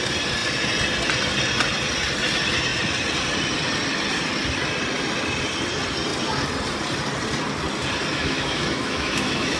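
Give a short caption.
Motorized toy bullet train running steadily along a plastic track with a continuous whir.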